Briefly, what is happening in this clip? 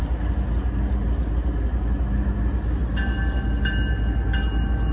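BNSF diesel locomotive hauling a train of passenger cars.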